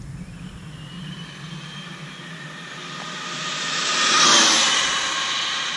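Traxxas Slash 4x4 RC truck speeding past at full throttle: its electric motor and drivetrain give a high whine over tyre hiss. The sound builds as the truck approaches, is loudest about four seconds in, then fades.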